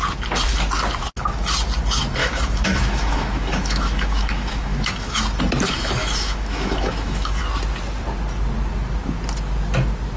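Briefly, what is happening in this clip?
Close-up biting and crunching of a piece of purple ice: sharp cracks and crunches at irregular intervals.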